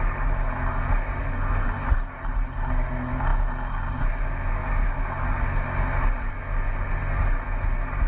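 A 2019 Yamaha EX WaveRunner's three-cylinder four-stroke engine and jet drive running steadily underway, with water rushing against the hull. The sound dips briefly about two seconds in.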